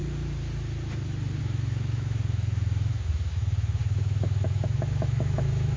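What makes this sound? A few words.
trowel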